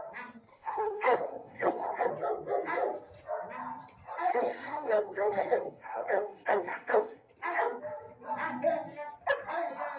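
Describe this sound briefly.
Shelter dogs in their kennels barking, yipping and howling, the calls overlapping almost without a pause.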